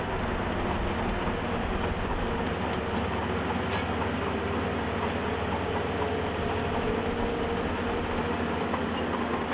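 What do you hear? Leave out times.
Diesel engine of a Shantui DH17C2 bulldozer working under load, its pitch rising and falling slightly.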